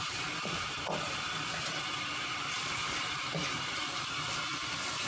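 Minced beef and onions sizzling steadily in a pan over high heat, stirred and turned with a wooden spoon.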